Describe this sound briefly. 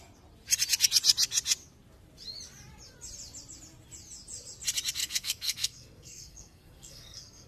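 Jenggot mini songbird singing in its cage.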